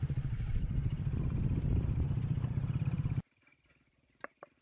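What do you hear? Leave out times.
Motorcycle engine running at low revs as the bike rides off, a steady low rumble that eases slightly in loudness.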